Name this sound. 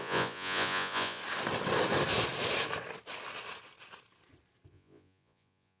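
plastic bag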